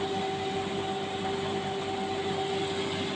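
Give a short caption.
Millet dehuller with aspirator running: a steady electric motor hum over the rushing noise of the blower and machine.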